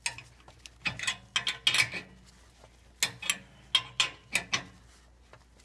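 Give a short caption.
Ratchet wrench clicking in short runs of strokes with brief pauses, turning a stud extractor that is backing a rusted, broken exhaust stud out of the oxygen sensor flange.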